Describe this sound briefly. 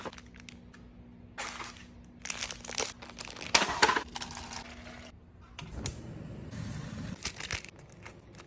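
Aluminium foil tray and its packaging crinkling and rustling in several short bursts while being handled and opened. Later, a softer stretch of water running into the foil tray.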